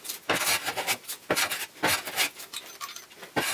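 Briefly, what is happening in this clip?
Metal hand plane taking fine shavings off a wooden frame in quick passes. One longer stroke comes first.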